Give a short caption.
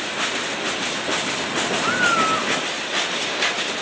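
Freight cars of a manifest train rolling past close by: steady rumble of steel wheels clicking over rail joints.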